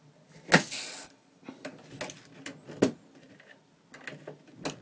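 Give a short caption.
Irregular clicks and clacks of a MEC Junior Mk 5 single-stage shotshell press being worked by hand: the handle stroking and 12-gauge shells being set into and taken out of the stations.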